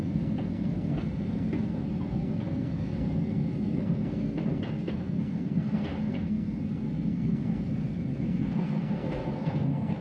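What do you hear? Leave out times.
Mugunghwa-ho passenger train running at speed, heard from inside the carriage: a steady low rumble of wheels on rails with scattered clicks from the rail joints.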